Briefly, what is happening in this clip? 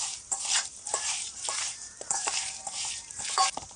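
Hands mixing and squeezing spice-coated raw chicken pieces with tomato sauce in a stainless steel bowl.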